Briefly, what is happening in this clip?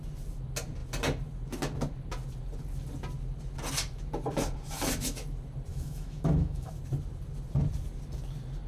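Gloved hands handling a trading-card box and its foam-lined lid.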